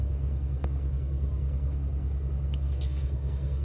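A steady low hum fills the room, with a few faint puffs as a small tobacco pipe is drawn on.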